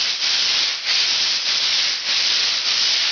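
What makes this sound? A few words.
sanding block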